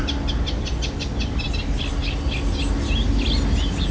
Chem. de la Roselière, Aix-les-Bains, France - Roselière dans le vent
L'image google ne correspond pas à la configuration des lieux à l'époque, rousserole effarvate, goelands, corneilles, grenouilles. le vent dans les roseaux.